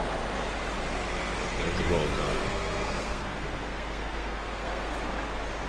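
Steady road traffic noise from vehicles passing on a busy city street, with a brief voice about two seconds in.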